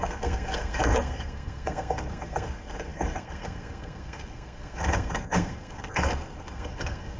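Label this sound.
handling noise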